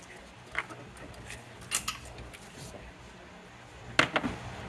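Plastic intake plenum on a 3.6L Pentastar V6 being worked loose from its studs: a few light clicks and knocks, two close together about two seconds in, and a louder clatter about four seconds in.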